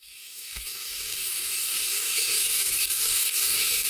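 A steady high-pitched hiss with no tune or voice in it, fading in over the first second and a half, with two faint low thumps.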